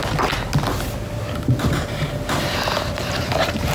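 Paper page of a large paperback picture book being turned and smoothed flat by hand: soft rustling of paper with a few light taps and clicks.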